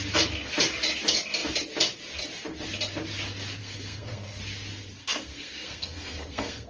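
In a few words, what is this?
whiteboard eraser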